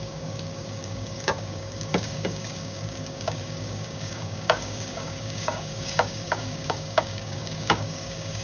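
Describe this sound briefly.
Fried rice sizzling in a nonstick frying pan while a spatula stirs and turns it, scraping and clicking against the pan.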